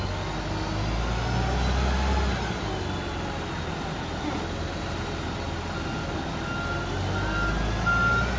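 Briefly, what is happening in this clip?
Trackmobile Hercules railcar mover's diesel engine working, with its reversing alarm beeping steadily.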